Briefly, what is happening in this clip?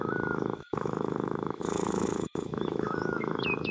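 A domestic cat purring steadily and close up, with two brief breaks. Small birds chirp over it.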